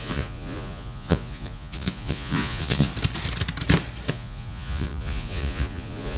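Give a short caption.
Sponges loaded with a thick, foamy paste of Murphy's Oil Soap, Pine-Sol, soaked soap and baking soda being squeezed and squished, giving irregular wet crackling and popping of the suds, with a steady low hum underneath.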